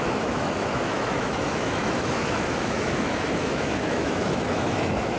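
Ocean surf breaking and washing up the beach close by: a steady rush of noise.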